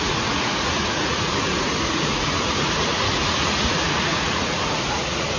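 Water rushing over rocks in a stream, a steady, even rush with no change.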